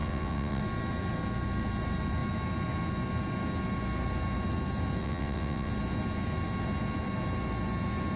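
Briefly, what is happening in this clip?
Cabin noise of an Airbus H155 twin-turbine helicopter in flight, climbing out after takeoff: a loud, steady low drone of rotor and engines with several steady high-pitched whines over it.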